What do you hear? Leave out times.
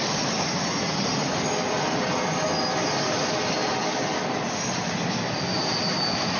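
CSX freight train of autorack cars rolling past close by: a steady rolling noise of steel wheels on the rails, with thin high wheel squeals coming and going.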